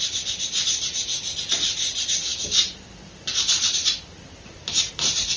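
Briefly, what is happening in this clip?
Pastel pencil scratching across Pastelmat paper in quick, repeated fur strokes.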